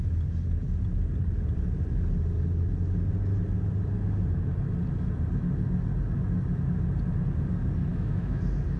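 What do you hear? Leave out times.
Inside the cabin of a moving 2012 BMW 116i F20: steady low rumble of its 1.6-litre turbocharged four-cylinder engine and the tyres on the road while cruising.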